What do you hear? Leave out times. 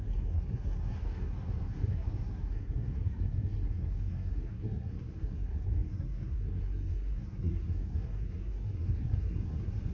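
A car driving on a wet road, heard from inside the cabin: a steady, mostly low-pitched noise from the engine and the tyres.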